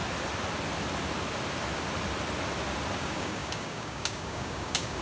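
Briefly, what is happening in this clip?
Stream water running steadily.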